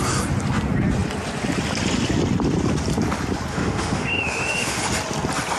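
Wind rumbling on the microphone, with a single brief wavering whistled bird call a little after four seconds in.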